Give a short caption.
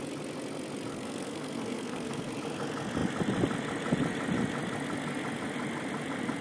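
BMW M62B44TU 4.4-litre V8 idling, heard close up in the engine bay.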